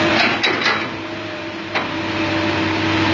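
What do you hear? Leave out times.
Komatsu PC200 excavator's diesel engine running under hydraulic load with a steady high whine from the hydraulic system.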